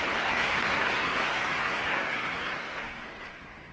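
Large arena audience applauding steadily, the applause dying away over the last two seconds.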